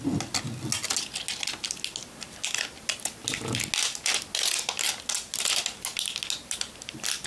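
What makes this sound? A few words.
plastic wrapping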